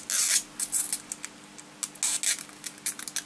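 Thin metallised polyester film from a film capacitor's winding crackling and rustling as it is unrolled and handled between fingers, in a few short bursts with small clicks between them. A faint steady hum runs underneath.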